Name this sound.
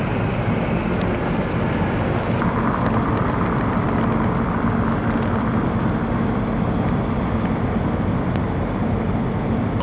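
siren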